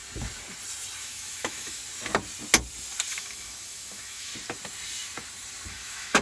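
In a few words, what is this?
car trim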